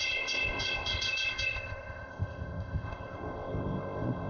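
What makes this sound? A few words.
crossing bell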